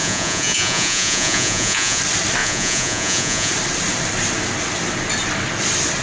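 Curry with mustard paste, potatoes and drumstick pieces cooking in a pan with a steady hiss. A utensil stirs it, knocking sharply against the pan about three times.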